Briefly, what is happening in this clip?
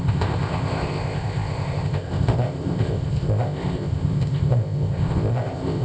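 BMW M3 hill-climb car's engine running loudly.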